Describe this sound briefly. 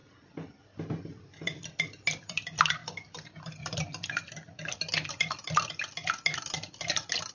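Wire whisk beating raw eggs in a glass bowl: rapid scraping and clicking against the glass in two long spells.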